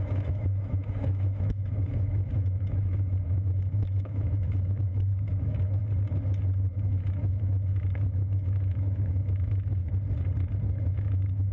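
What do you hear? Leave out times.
Steady loud low rumble of road vibration and wind on a bicycle's seat-post-mounted action camera while riding, with small knocks from bumps in the path.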